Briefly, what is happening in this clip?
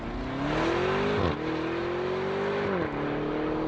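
Lamborghini Urus twin-turbo V8 with an Akrapovič exhaust, accelerating hard through the gears.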